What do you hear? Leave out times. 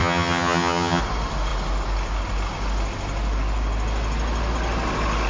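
Busy city street traffic, a loud continuous rumble of passing vehicles.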